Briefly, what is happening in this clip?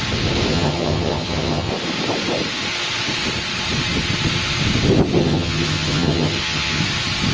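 Compressed air hissing steadily as it fills a large 20.8R38 tractor inner tube.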